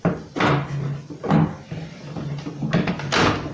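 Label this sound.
microwave oven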